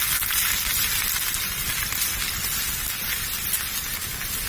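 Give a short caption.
Wood campfire crackling under a cooking pot.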